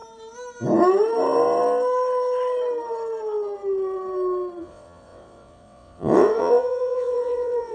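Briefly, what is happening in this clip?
Samoyed dog howling.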